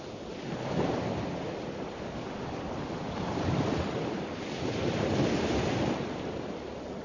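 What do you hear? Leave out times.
Rough sea.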